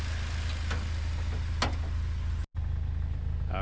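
A 2019 Toyota Corolla hatchback's four-cylinder engine idling steadily, with a couple of light clicks in the first half. The sound drops out for an instant about three-quarters through, and a brief bit of voice comes in near the end.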